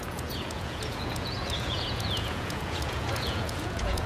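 Outdoor street ambience: a steady low rumble with short high chirps and scattered light clicks.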